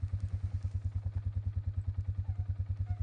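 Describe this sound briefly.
Quad (ATV) engine idling with a fast, even low throb.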